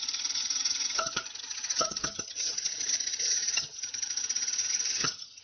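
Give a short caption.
Hexbug Tombstone toy robot's small weapon motor spinning its 3D-printed asymmetric blade with a steady high-pitched whine, broken by many sharp knocks as the blade and robot strike a styrofoam block.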